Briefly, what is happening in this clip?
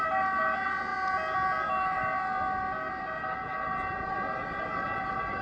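Ambulance siren sounding continuously.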